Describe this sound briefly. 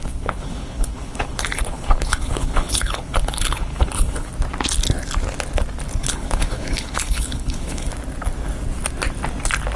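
A person eating close to the microphone, mukbang-style: biting and chewing food with many irregular short crunches and clicks.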